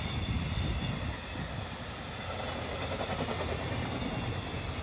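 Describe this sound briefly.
EF210 electric locomotive hauling a long container freight train past at close range.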